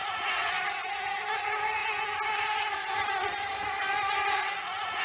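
Swarm of flying insects buzzing in a steady, loud drone that starts suddenly.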